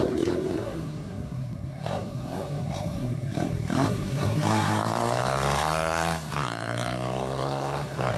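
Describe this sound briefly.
Tao Tao DB17 125 cc dirt bike's single-cylinder four-stroke engine running under a rider, its pitch rising and falling several times as the throttle is opened and closed while the bike rides past.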